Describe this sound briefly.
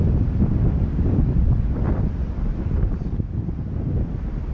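Strong wind buffeting the microphone in gusts, over the rush of river current.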